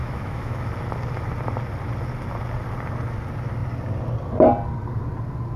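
Spam slices and eggs sizzling in a cast iron skillet. About four and a half seconds in, a stainless steel lid is set on the pan with a loud clank and rings briefly, after which the sizzle sounds muffled.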